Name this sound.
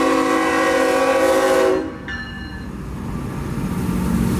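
freight train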